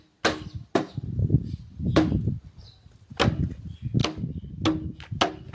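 A series of sharp, irregular knocks, about one or two a second, each with a brief low ringing after it, like something being chopped or struck. The sound cuts out abruptly near the end.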